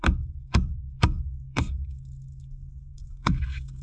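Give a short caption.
Claw hammer knocking on the lug of a cast-iron sewer cleanout plug to break it loose.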